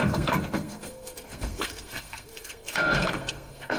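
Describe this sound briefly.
Irregular metal clanks, clinks and knocks of hand tools and fittings on a steel spreader subframe as it is secured to the sprayer chassis.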